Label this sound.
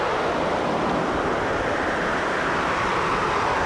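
ocean waves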